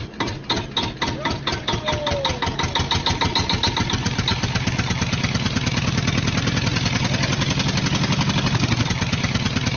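Small engine chugging, its beat speeding up steadily from about two strokes a second to a fast putter. It cuts off suddenly near the end.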